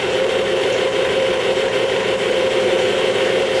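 Electric stand mixer running steadily at a low speed, beating butter, sugar and eggs in its steel bowl; a steady motor hum.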